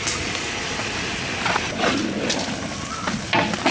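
Chopped beef lungs sizzling in a large iron karahi of hot oil and spice paste, a steady hiss with a few knocks and scrapes of the stirrer against the pan around the middle and near the end.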